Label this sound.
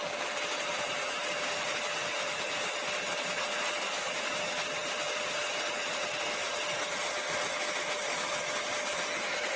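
hair dryer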